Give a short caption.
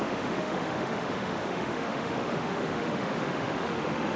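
Blizzard wind blowing through a forest: a steady, even rushing noise with no distinct gusts or breaks.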